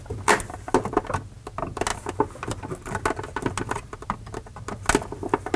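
Flat blade screwdriver prying at a plastic ice maker head cover: scattered light scraping and tapping of metal on plastic. A sharper click comes about half a second in, and a few more near the end as the cover's clips let go.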